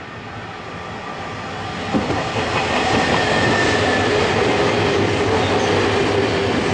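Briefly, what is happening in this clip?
Nankai Koya Line electric train going by at the station.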